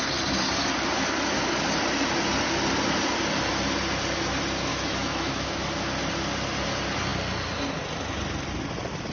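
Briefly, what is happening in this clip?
Petrol-engined walk-behind road saw cutting through asphalt.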